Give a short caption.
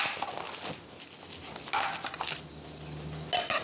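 Clicks and knocks of a plastic burger patty press as its lid and ring are pressed down, lifted off and set down on a cutting board.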